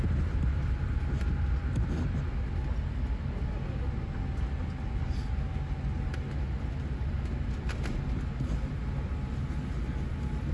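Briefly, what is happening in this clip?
Cabin noise inside an ANA Boeing 787-8 on its landing rollout: a steady low rumble of wheels and engines that eases gradually as the airliner slows, with a faint whine and a few light knocks.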